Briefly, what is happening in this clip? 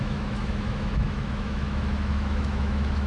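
Jeep engine running steadily at low revs at rock-crawling pace.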